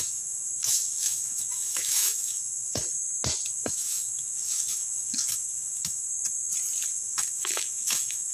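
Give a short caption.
A metal-bladed hand tool striking and digging into soil and cut grass, clearing weeds around a banana plant: about fifteen sharp strikes at irregular intervals. Insects, crickets by the sound, trill steadily and high-pitched throughout.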